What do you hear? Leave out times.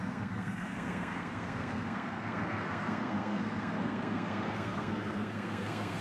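Air Canada Boeing 777's GE90 turbofan engines running close by as the jet rolls onto the runway for takeoff: a steady, loud jet roar and blast.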